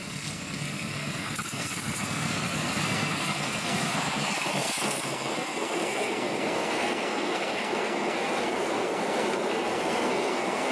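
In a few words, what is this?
passenger train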